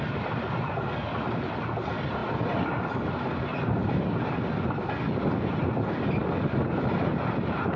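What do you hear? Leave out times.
Passenger train coaches rolling past close by at speed: a steady rush of wheel-on-rail noise.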